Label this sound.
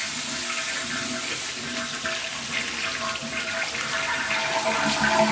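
running water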